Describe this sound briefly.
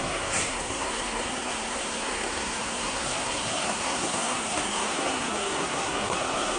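Mountain stream running, a steady rush of water.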